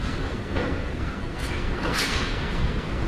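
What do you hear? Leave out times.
Wind buffeting and road rumble from riding a bicycle.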